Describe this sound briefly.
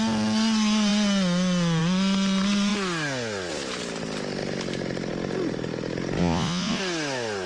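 Two-stroke top-handle chainsaw being revved up and down repeatedly.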